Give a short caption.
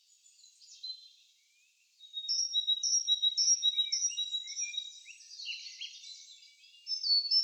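Songbirds singing in spring woodland.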